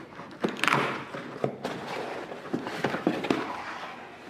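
Cardboard shipping box being opened by hand: a rasping rip as the tear strip is pulled about a second in, then scrapes and light knocks of cardboard as the lid flaps are lifted.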